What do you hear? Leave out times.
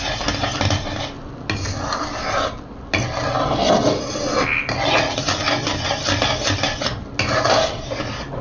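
A flat metal spatula scraping and stirring boiling sugar syrup around a pan in uneven rasping strokes.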